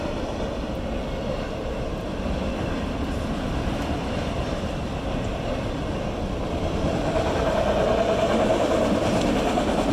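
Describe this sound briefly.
Freight train cars rolling steadily past over the crossing, wheels rumbling and clattering on the rails.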